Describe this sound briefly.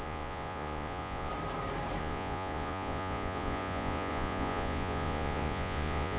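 Diesel freight locomotive passing close by at low speed, its engine running with a steady drone that grows louder as it draws alongside.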